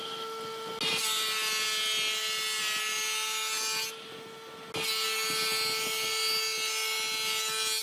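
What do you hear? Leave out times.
Electric woodworking power tools running and cutting wood, with a steady motor whine over the noise of the cut.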